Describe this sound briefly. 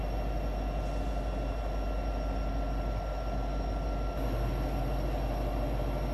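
EMD SD70ACE diesel-electric locomotive at high idle, its 16-cylinder EMD 710 two-stroke prime mover running steadily.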